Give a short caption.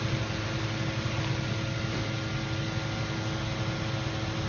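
Canon PIXMA MX870 all-in-one's automatic document feeder drawing a page through and scanning it: a steady motor hum.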